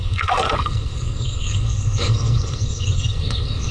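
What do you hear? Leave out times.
Outdoor lake ambience.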